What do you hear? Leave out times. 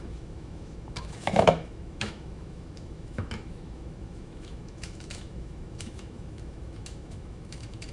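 Small clicks, taps and rattles of hands handling a racing-drone frame and fitting its small arm screws.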